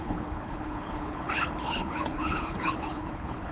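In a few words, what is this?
toddler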